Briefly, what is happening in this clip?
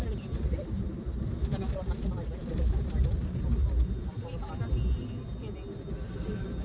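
Road noise inside a moving car's cabin: a continuous low rumble of engine and tyres.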